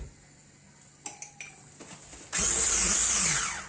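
Electric hand mixer's beaters knocking lightly against a ceramic bowl a few times. Then the mixer runs in a short loud burst of about a second in the cake batter and winds down.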